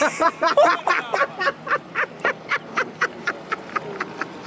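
A person laughing hard: a long run of short rhythmic 'ha' bursts, about three to four a second, slowly fading.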